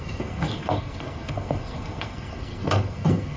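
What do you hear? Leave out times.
Scattered light clicks and taps of a PCIe Wi-Fi card and its metal bracket being handled and pushed into a PC case's expansion slot.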